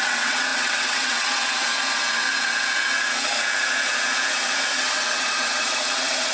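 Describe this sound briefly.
Delta band saw running steadily and cutting narrow slots into two wooden boards clamped together.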